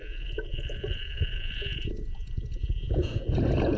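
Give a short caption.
Scuba regulator breathing heard underwater.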